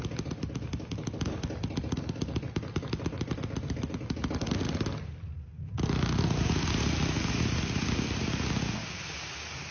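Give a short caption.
Firework cakes firing: rapid strings of pops and bangs, at times so dense they run together into continuous crackling volleys.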